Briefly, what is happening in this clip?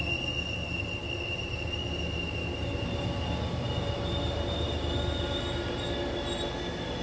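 A train running close by.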